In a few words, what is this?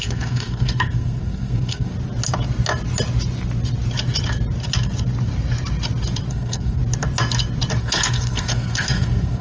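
electric screwdriver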